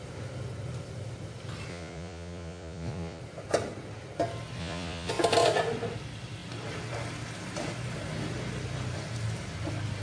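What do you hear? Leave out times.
Food stirred with a utensil in a frying pan, with a few sharp clinks and short clatters of a metal pan lid and utensil.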